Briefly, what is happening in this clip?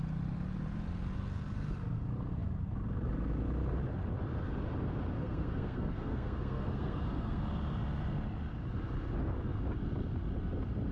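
Motorcycle engine pulling away and riding, its pitch rising and falling over and over as it revs up and shifts through the gears.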